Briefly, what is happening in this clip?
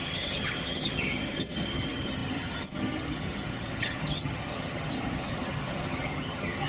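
Winter wren nestlings begging for food.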